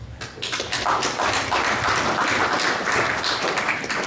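Audience applauding. The clapping starts about half a second in, quickly fills out, and dies away near the end.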